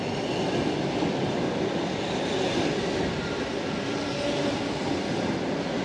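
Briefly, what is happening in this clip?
ED4M electric multiple unit pulling out along the platform and gathering speed.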